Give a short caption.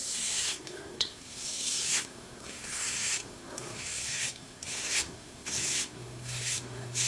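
Blackland Sabre safety razor with a sixth-use GEM PTFE blade scraping through two days' stubble, faint.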